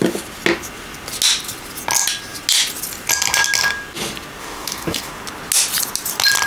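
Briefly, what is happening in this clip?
A white chocolate bar snapped by hand into small pieces that drop into a glass bowl: a series of sharp snaps and clinks, some leaving a brief glassy ring.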